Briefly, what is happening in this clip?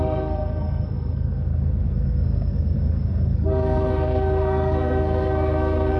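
Approaching diesel freight locomotive sounding its multi-chime air horn over a steady low rumble.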